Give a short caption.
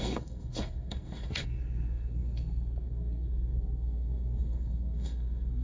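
Hands handling a Coach Dreamer coated-canvas card case: rustling and soft clicks.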